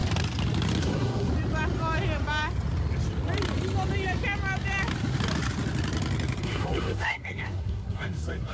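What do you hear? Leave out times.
Large touring motorcycles (baggers) rumbling as they ride slowly past, with people's voices over them.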